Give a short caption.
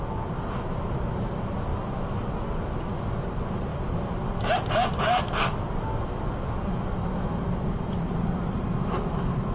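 Plastic wheel-well liner being handled and scraped as it is fitted back into place.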